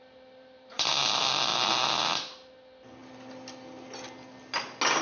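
Welding arc laying a single tack weld of about a second and a half, joining a steel receiver tube to a steel wheel plate. It is followed by a couple of sharp clinks of metal being handled near the end.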